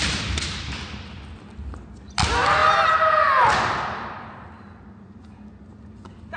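Kendo sparring: sharp cracks of bamboo shinai strikes and stamping footwork on a wooden floor, with a long drawn-out kiai shout about two seconds in and another starting near the end, echoing in a large gymnasium.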